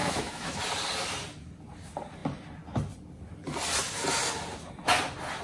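Cardboard packaging rustling and scraping as a boxed tripod is slid out of a cardboard mailer, with a few light knocks of the box against a table.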